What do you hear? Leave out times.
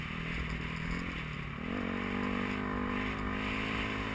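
Dirt bike engine running, its pitch rising and falling as the throttle is rolled on and off, with scattered sharp clicks and knocks from the bike on a rocky dirt trail.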